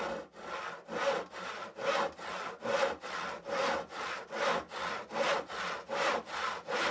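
Handsaw cutting through wood in even back-and-forth strokes, a little over two strokes a second. It starts just after the beginning and cuts off abruptly near the end.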